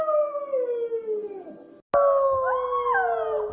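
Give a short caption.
An adult husky gives one long howl that slides slowly down in pitch and fades out.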